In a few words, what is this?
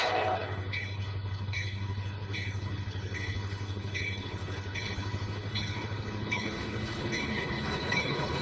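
freight train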